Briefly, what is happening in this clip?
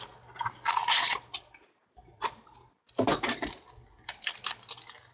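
Trading cards and their packaging being handled: irregular rustling, crinkling and sharp plastic clicks as a pack of cards is opened and the cards are sorted.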